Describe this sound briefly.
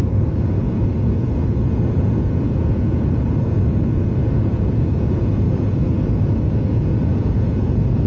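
Steady cabin noise of a Boeing 737 MAX 8 climbing out, heard from a seat over the wing: rushing air and the drone of its CFM LEAP-1B turbofan over a deep rumble.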